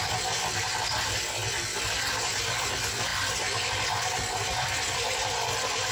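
KitchenAid stand mixer running steadily with a low hum, its flat beater churning flour and milk into a stiff dough.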